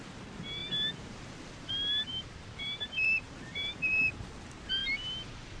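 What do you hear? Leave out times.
Birds calling in short, high chirping notes, repeated irregularly.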